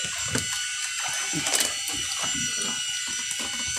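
Baitcasting fishing reel being cranked steadily: a low whirring buzz with an even rhythm of handle turns, as a hooked fish is winched in against a bent rod.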